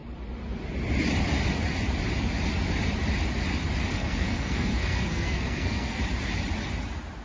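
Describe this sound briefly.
N700S Shinkansen train passing at high speed.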